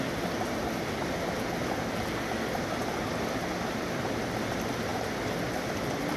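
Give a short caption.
Steady rain falling in a city, a continuous even hiss of rain with no breaks.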